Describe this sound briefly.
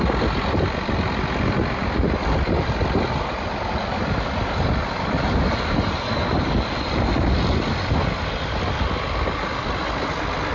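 John Deere 9520T tracked tractor's diesel engine, a 12.5-litre six-cylinder, running steadily as the tractor is driven slowly across gravel and pulled up.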